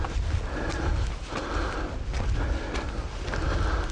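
Footsteps crunching on a gravel path at a steady walking pace, about six steps, over a low rumble of wind or handling on the microphone.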